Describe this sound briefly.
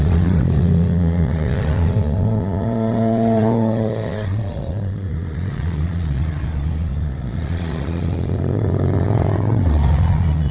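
A stream of motorcycles riding past one after another.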